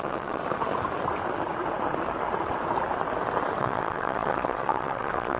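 Rain falling on shallow muddy water with water running in a small channel: a steady wet hiss scattered with small drip-like ticks.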